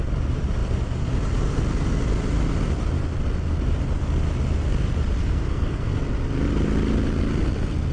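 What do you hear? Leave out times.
Royal Enfield Interceptor 650's parallel-twin engine running through aftermarket short slip-on exhausts while the bike is ridden, its note rising in pitch several times as it pulls through the gears. A steady low rumble of wind and road noise runs underneath.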